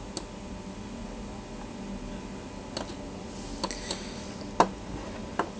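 Computer mouse button clicks: about seven short, sharp clicks, one early and the rest in the second half, loudest near the end, over a faint steady hum.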